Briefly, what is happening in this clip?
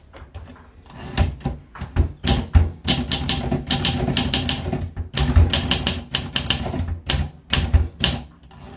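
Olympia SM2 manual portable typewriter being typed on.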